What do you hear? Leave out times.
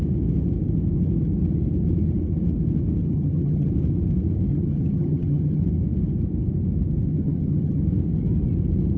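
Boeing 757-300's jet engines at takeoff thrust heard from inside the aft cabin: a loud, steady, deep noise as the jet finishes its takeoff roll, lifts off and climbs out.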